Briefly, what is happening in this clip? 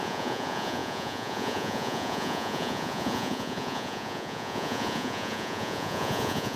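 Passenger train running through a station at speed.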